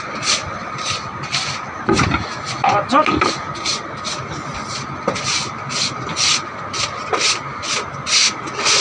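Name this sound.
broom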